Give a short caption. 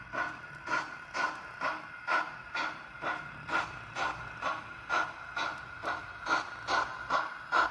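Sound decoder of a Roco H0 model DB class 10 steam locomotive: steady steam chuffs that quicken and grow louder as it passes.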